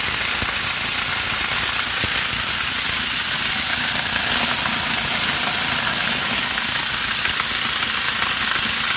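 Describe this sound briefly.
Homemade electric corn grinder running steadily while it grinds dried corn kernels into grits: a loud, even grinding noise with a dense rattle.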